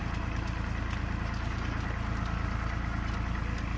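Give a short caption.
Tractor engine running steadily, with light rattling over it.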